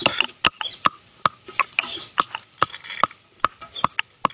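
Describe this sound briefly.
Black peppercorns pounded with a stone pestle in a small stone mortar.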